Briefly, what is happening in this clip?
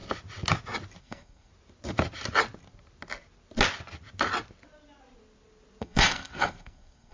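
Kitchen knife chopping a cucumber on a wooden cutting board.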